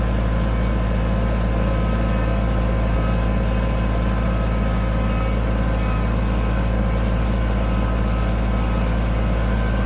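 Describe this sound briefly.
Kubota BX25D sub-compact tractor's three-cylinder diesel engine running steadily under load as it pushes a loader-mounted snow plow along a trail.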